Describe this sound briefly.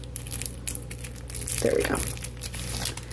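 Clear plastic wrapper crinkling and tearing as it is peeled off a marker by hand.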